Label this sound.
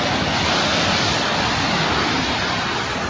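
waterfall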